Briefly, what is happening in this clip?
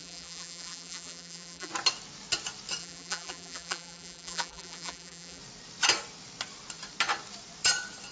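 Food sizzling on a flat iron teppanyaki griddle, a steady frying hiss, with many sharp clinks and scrapes of metal spatulas against the hot plate.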